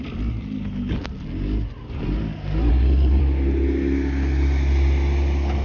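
Motorboat engine running, changing pitch for the first couple of seconds, then settling into a loud steady drone about three seconds in, with water hiss from the hull and wake.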